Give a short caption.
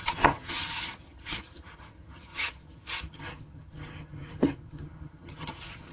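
Paperback manga volumes being slid, shuffled and set down on an IKEA Billy bookshelf: soft rubbing and scraping of books against each other and the shelf.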